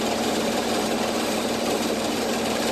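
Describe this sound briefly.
ICP Max Performance 10 heat pump outdoor unit running, its compressor and condenser fan giving a steady mechanical hum.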